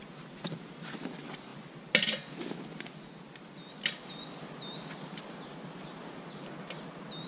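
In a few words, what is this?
songbird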